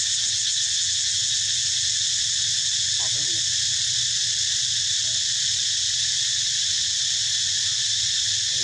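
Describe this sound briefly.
Steady, high-pitched insect chorus with no pauses.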